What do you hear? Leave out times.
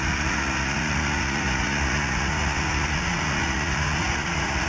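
Yamaha YZ426F four-stroke single-cylinder dirt bike engine running under way, heard from the rider's chest. Its pitch dips and climbs again several times as the throttle is worked.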